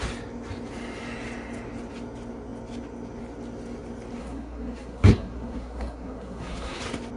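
Gloved hands patting and rubbing paper towel over a raw spatchcocked Cornish hen to dry its skin, a faint rustling, with one sharp knock about five seconds in, over a steady low hum.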